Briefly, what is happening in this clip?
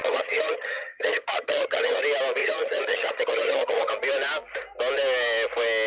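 Speech only: a voice talking over a thin, telephone-quality line with no low end.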